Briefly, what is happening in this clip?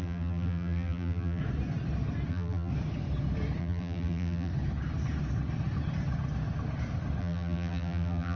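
Motorcycle engines running and riding slowly along a crowded street, a steady low rumble, with people's voices chattering around it.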